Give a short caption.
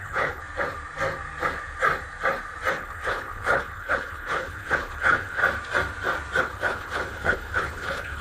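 Steam locomotive sound from a model BR 50's ESU LokSound 5 XL decoder through its loudspeaker: rhythmic chuffs with a hiss, over a steady low hum.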